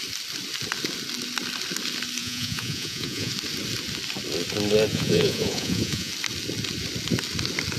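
Sausage patties frying in a nonstick skillet on a charcoal grill: a steady sizzle with fine crackling.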